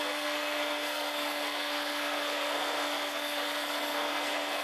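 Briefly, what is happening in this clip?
Eureka bagless upright vacuum cleaner running steadily through its hose and wand, a constant motor hum with a high whine, while shredded paper rattles up the hose.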